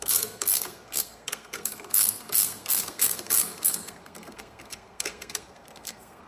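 Hand socket ratchet clicking as a 12 mm bolt is tightened on a steel bracket, in quick back-and-forth strokes for about four seconds, then only a few lighter clicks.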